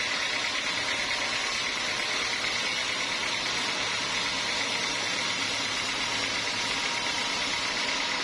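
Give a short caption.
Band sawmill running steadily, its band blade sawing through a teak log, with a constant machine drone and a faint held whine.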